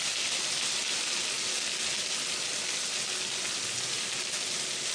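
Freshly added egg-coated rice and strips of pork belly sizzling in a hot frying pan: a steady high hiss of frying that eases slightly, with a few faint crackles.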